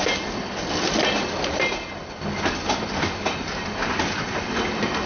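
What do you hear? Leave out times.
Passenger coach wheels clacking over rail joints on a slow-moving train.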